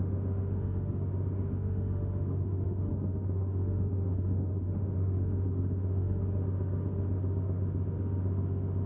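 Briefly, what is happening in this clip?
A boat's engine running steadily at constant speed, a loud, even, low drone.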